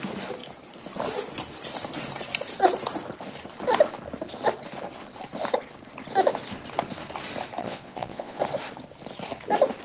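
Four-and-a-half-week-old Dalmatian puppies suckling from their mother, making short squeaks and grunts every second or so. Soft clicks and smacks of feeding run under them, along with the mother eating from a steel food bowl.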